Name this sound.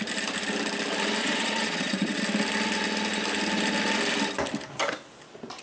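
sewing machine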